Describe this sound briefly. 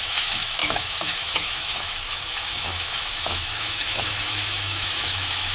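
Chopped onions sizzling in oil in a stainless steel pan, being sautéed as the base of a filling, while a spatula stirs and scrapes against the pan with frequent small clicks.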